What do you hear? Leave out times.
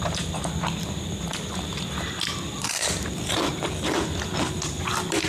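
Close-up eating sounds: a man chewing mouthfuls of chicken noodles, with scattered sharp clicks of a metal spoon and chopsticks against the plate and bowl.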